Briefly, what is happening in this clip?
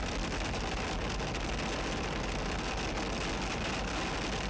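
Torrential rain beating on the car's roof and windscreen, heard from inside the car as a very loud, steady, dense hiss.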